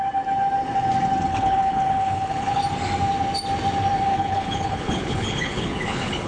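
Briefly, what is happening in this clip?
Hiroshima Electric Railway streetcars running on street track. A tram pulls away over the rails.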